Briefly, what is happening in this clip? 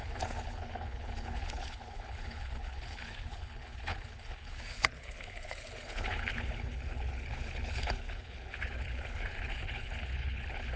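Drop-bar mountain bike riding a rocky dirt trail: tyres crunching over gravel and rock, with the bike rattling and clicking over the bumps, over a steady low rumble.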